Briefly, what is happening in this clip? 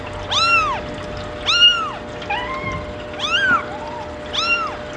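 Maine Coon kitten mewing over and over.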